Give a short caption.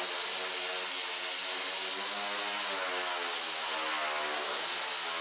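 Air-powered dual-action (DA) sander running steadily on primer. Its pitch drifts up and down as it is pressed and swept across the panel, knocking down the top layer of primer at full pressure and speed.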